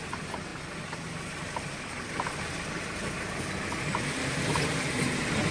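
Vehicle engine running with road and wind noise, growing louder from about three and a half seconds in, with scattered light clicks or rattles.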